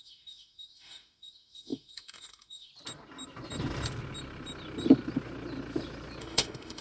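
Parking-sensor buzzer giving rapid, evenly spaced high beeps with the car in reverse and an obstacle close behind. About two and a half seconds in, the car's engine comes on and runs steadily, with a few sharp clicks.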